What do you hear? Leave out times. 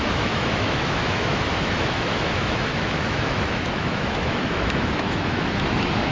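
Steady rushing roar of Snoqualmie Falls, a large waterfall pouring into its gorge.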